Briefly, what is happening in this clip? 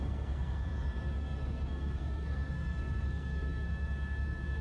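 Helicopter cabin noise in flight: a loud, steady low drone from the rotor and engine, with a steady high whine over it.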